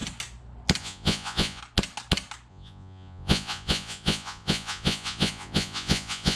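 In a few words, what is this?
airsoft pistol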